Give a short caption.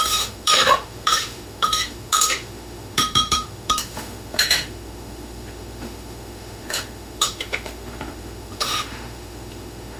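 A wooden pestle and a spoon knocking and scraping against a clay mortar as green papaya salad is pounded and tossed. The knocks come in quick runs, each with a short ringing clink.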